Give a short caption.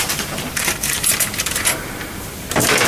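Metal oven accessories being handled: scattered light clinks.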